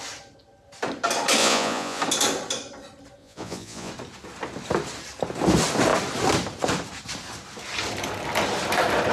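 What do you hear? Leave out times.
Metal race-car wheel scales and scale pads being handled and slid into their rolling storage cart: scraping and clunks in two bursts.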